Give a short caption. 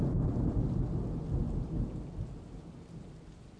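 Thunder rumbling over steady rain.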